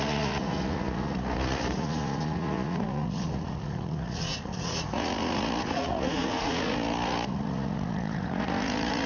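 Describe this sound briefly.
Yamaha YZ400F's four-stroke single-cylinder engine at full racing pace, revving up and falling back over and over, under a steady rushing noise.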